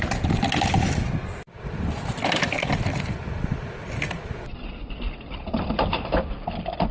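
Four-wheeled LEGO Technic self-balancing bike rolling over deck boards: a low rumble of small plastic wheels with scattered clicks and rattles. The sound drops out briefly about one and a half seconds in.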